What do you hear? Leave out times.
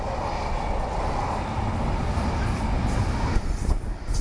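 Diesel-hauled freight train passing at close range.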